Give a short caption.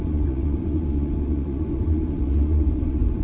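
Steady low rumble inside the cabin of a Boeing 737-900 airliner as it taxis, from the engines at taxi power and the wheels rolling on the taxiway, with a faint steady tone above it.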